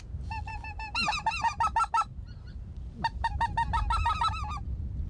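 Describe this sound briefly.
A mouth-blown goose call sounding about six bursts of quick, clipped honks, imitating white-fronted geese to draw in a passing flock. A steady low wind rumble on the microphone lies underneath.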